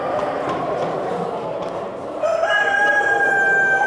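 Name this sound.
rooster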